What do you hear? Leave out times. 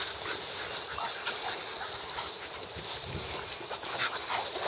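Puppies play-wrestling, with a faint scatter of short dog noises and scuffles.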